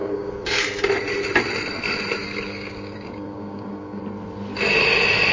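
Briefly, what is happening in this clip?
Mahlkönig electric burr coffee grinder grinding a single dose of beans to a medium-coarse setting.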